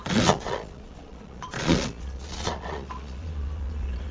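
Kitchen knife slicing through a thick Japanese long green onion onto a wooden cutting board, a few unhurried cuts about a second apart. A low steady hum comes in about two seconds in.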